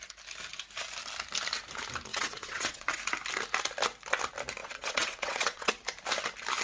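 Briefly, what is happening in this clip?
Clear plastic toy packaging crinkling and crackling as it is squeezed and handled, a dense, irregular run of crackles.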